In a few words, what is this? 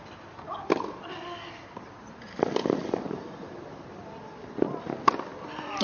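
tennis rally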